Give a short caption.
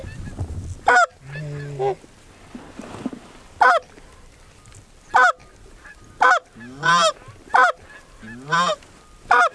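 Canada geese honking.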